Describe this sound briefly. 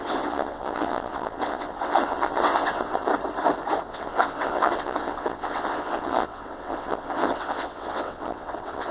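Inside a Subaru Impreza driven hard on a muddy autocross course: a dense, crackling din of mud and stones spraying against the bodywork, with tyre and engine noise buried under it, the loudness constantly rising and falling.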